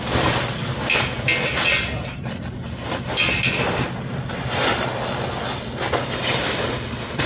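Light, irregular clattering and knocking of objects being handled, over a steady low hum.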